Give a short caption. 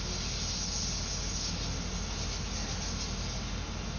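Voron 3D printer running a fast print: a steady whirring hiss from its fans and rapidly moving toolhead over a constant low hum.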